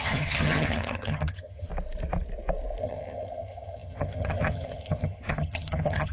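Sea water splashing over a GoPro in its waterproof housing as it is plunged under the surface, then muffled underwater rushing with scattered knocks and clicks of water against the case.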